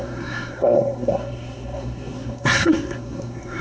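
A quiet room with a low steady hum and a few soft breathy sounds: one about a second in and a sharper one near three seconds.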